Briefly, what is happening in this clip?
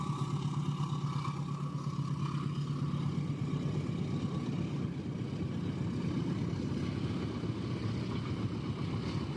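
Diesel passenger train passing.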